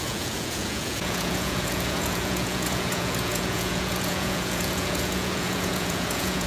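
Citrus packing-line machinery running: a dense, even rattle of oranges rolling along roller conveyors. A steady low motor hum joins about a second in.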